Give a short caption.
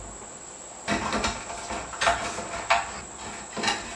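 A hammer knocking on wooden wall studs.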